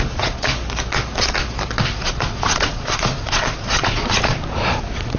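Playing cards dealt off a deck one at a time: a run of faint, quick card flicks, about three a second, stopping near the end.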